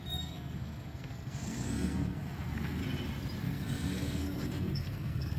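Motor vehicle engines running at low speed, with a motorized tricycle pulling away close by; a low, pulsing rumble that grows stronger near the end.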